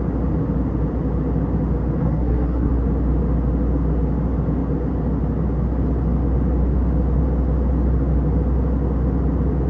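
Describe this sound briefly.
Steady low drone of engine and airflow noise inside the cabin of an Airbus A320 in flight, unchanging in level and pitch.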